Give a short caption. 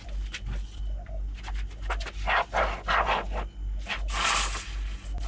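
Can of expanding foam filler spraying foam into a hollow crayfish shell.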